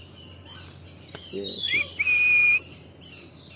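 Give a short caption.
A mix of caged birds chirping continuously.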